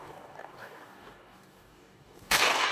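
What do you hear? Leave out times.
Two hockey slap shots.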